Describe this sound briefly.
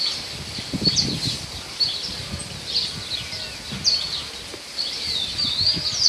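Many small birds chirping continuously in short rising and falling calls, with occasional low rumbling bursts underneath.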